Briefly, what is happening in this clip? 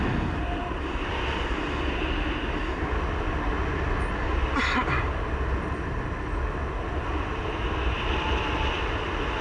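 Airflow rushing over the microphone of a paraglider pilot's camera in steady flight, a low rumbling noise that swells now and then with gusts.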